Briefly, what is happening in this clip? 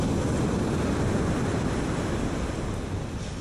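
Ocean surf breaking and washing up the beach, with wind rumbling on the microphone.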